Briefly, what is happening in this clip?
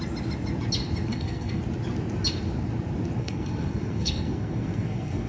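Birds chirping, about six short high chirps spread through, over a steady low background rumble.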